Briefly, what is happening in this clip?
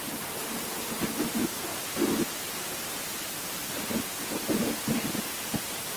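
Water-jet cutting machine running: a steady hiss from the high-pressure jet.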